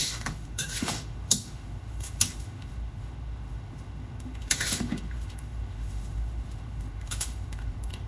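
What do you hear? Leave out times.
Metal spatula clinking and scraping against a stainless steel wok and a wire mesh strainer as boiled noodles are lifted out of their water.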